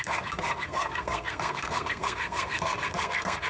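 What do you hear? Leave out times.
Metal utensil stirring gravy fast in a small stainless steel saucepan: a rapid, steady run of scraping and clicking strokes against the pan's bottom and sides as the gravy is mixed.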